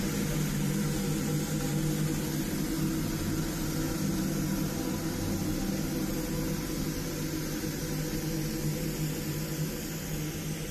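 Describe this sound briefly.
Steady hum and whir of industrial boiler-house machinery, a low drone with a hiss above it, easing slightly in level.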